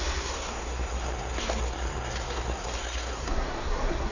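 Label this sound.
insect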